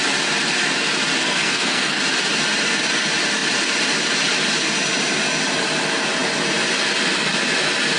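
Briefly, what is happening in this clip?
Vacuum cleaner running steadily as its floor nozzle is pushed over carpet.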